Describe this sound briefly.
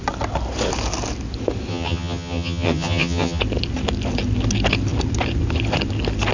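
Close-miked eating with the mouth: chewing and crunching rice, omelette with sambal matah, and raw leunca berries, with many small sharp crunches and wet mouth clicks all through.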